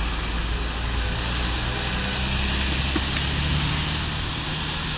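Low, steady engine rumble of road traffic. The deepest part of the rumble eases after about three seconds.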